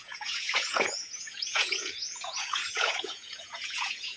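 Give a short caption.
Footsteps through a shallow forest creek and its leaf-littered bank.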